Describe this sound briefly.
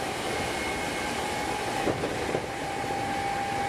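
Hankyu electric train running, heard from inside the front car: a steady rumble of wheels on rail with a motor whine that rises slowly in pitch as the train gains speed.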